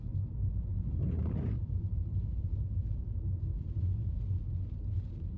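Steady low rumble of a car driving on a wet road in heavy rain, heard from inside the cabin, with a brief rushing swell about a second in.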